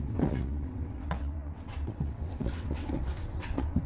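Items and packaging being handled by hand: scattered small clicks, taps and rustles, with a sharper knock about half a second in, over a steady low hum.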